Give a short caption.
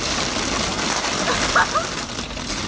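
Steady road and engine noise inside a moving car's cabin.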